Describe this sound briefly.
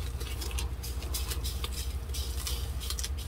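Fine white glitter being sprinkled over a tumbler: a faint, scattered patter of tiny ticks over a steady low hum.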